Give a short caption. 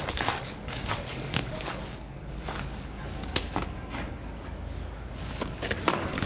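Slow footsteps scuffing and crunching on a gritty, rubble-strewn concrete floor, with sharp crunches at irregular intervals.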